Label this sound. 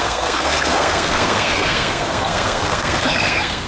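surf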